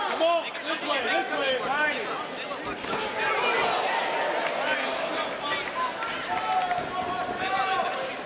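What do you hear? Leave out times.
Crowd shouting and cheering at a cage fight, many voices overlapping.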